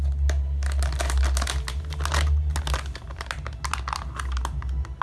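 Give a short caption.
Anti-static bag around a Gigabyte GeForce GTX 1660 Ti graphics card crinkling in rapid, irregular crackles as the card is lifted from its box and handled, over a steady low hum.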